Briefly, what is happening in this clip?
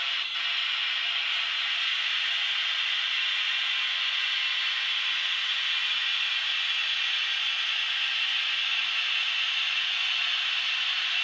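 Märklin HO-scale model electric locomotives, SBB Re 6/6 type, rolling slowly with a heavy ore train, giving a steady, even hiss with a faint whine and a few light clicks.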